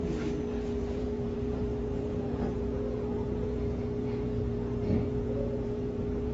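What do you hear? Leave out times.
A steady low two-tone hum throughout.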